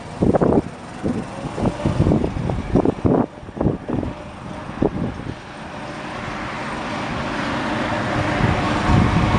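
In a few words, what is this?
lawn tractor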